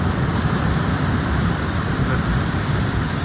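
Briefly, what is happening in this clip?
Wind buffeting the microphone over a steady rush of breaking surf.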